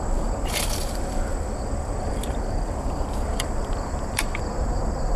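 Baitcasting reel clicking once as its handle is turned to engage the spool after a cast, about four seconds in, over a low steady rumble on the microphone, with a short rush of noise about half a second in.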